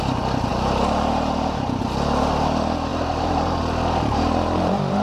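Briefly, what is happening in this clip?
Dirt bike engine heard from the rider's position, running hard along a trail, its pitch rising and falling as the throttle is worked. It eases off briefly a few times.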